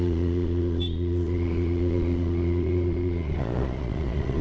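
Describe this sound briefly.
Motorcycle engine heard from on the bike, pulling through the gears.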